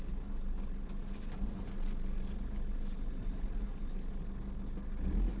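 Car running at low speed on a rough dirt road, heard from inside the cabin: a steady low engine and tyre rumble with a few faint light knocks.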